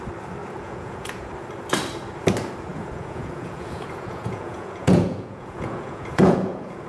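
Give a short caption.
Butchering a goat foreleg at the joint on a wooden chopping block: five sharp knocks of blade and meat on the wood.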